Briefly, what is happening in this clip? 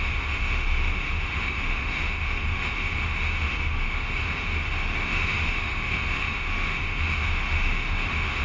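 Steady wind rush on the microphone with a low rumble from a moving vehicle, recorded by a camera mounted on its outside.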